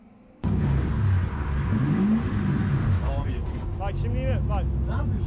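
Drift car's engine revving hard, heard from inside the roll-caged cabin: it comes in abruptly a little under half a second in and stays loud, its pitch sweeping up and down as the throttle is worked. Voices talk over it from about halfway through.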